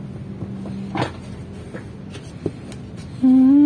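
A few faint clicks and knocks from handling the circuit board and soldering iron, then about three and a half seconds in a man starts humming, holding one loud note.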